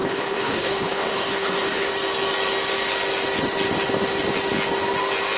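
Electric drill running steadily, spinning a bent coat-hanger mixer through a can of thick, clumped paint to break it up.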